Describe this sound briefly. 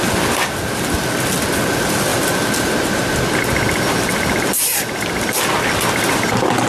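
Stiff plastic deco mesh rustling and crinkling as it is handled, scrunched and fluffed on a wire wreath form.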